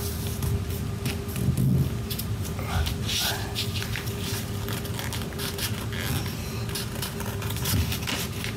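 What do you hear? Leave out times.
A sheet of paper being folded and creased into a paper airplane: faint rustles and crinkles in scattered short bursts.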